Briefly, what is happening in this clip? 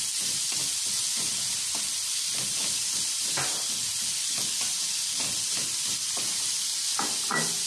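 Chopped onions and garlic sizzling in hot oil in an aluminium pan, with a wooden spatula scraping through them as they are stirred.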